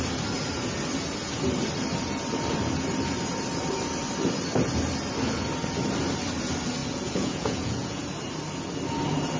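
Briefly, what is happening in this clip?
Sawmill machinery running with a steady, noisy din.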